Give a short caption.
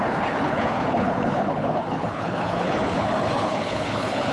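A Tosaden streetcar running along the rails through a road intersection, mixed with cars and vans driving past.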